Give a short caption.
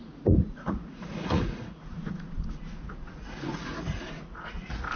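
Lumber being handled.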